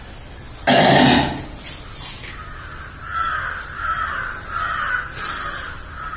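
A single loud, harsh cough about half a second in, then about six faint harsh calls from a bird in an even run.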